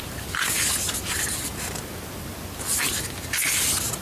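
Pages of a paper booklet being turned by hand: three brief rustles, the loudest about half a second in and two shorter ones near the end.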